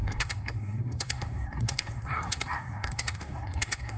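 Ratchet wrench clicking in short runs about every second as it is swung back and forth, tightening the oil filter housing cap on a 2.0 L turbo engine. A low steady rumble runs underneath.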